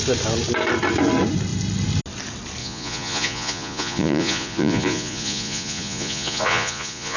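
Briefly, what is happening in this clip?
A spatula stirring and scraping silkworm pupae, onion and green chilli around a hot metal wok, with frequent clicks of the spatula on the metal. Oil sizzles steadily underneath.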